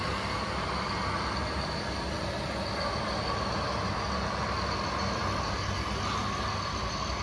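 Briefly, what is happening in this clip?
Radio-controlled model trucks and construction machines running.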